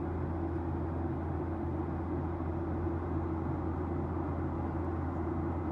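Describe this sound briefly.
Boeing 737-800 cabin noise: the CFM56-7B turbofans and rushing air make a loud, steady drone with a low hum, heard from inside the passenger cabin.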